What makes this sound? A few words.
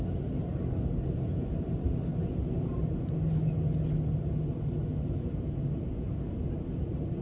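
jet engine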